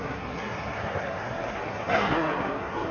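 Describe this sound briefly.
Indoor ice hockey arena during a youth game: distant voices of players and spectators calling out over a steady echoing rink hum.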